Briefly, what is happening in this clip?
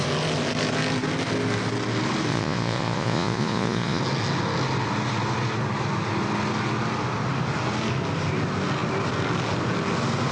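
Several dirt modified race cars' V8 engines running at racing speed around a dirt oval, their engine notes overlapping and rising and falling as the cars come past and go away.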